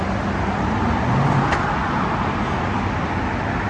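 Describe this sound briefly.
Street traffic: a steady hum of passing cars.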